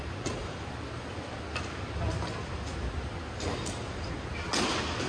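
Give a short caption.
Badminton rackets hitting a shuttlecock in a doubles rally: sharp hits at irregular intervals.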